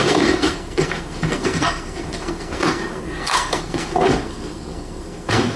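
Camera-kit packaging being handled: a run of irregular rustles, scrapes and light knocks, with a quieter stretch about four and a half seconds in.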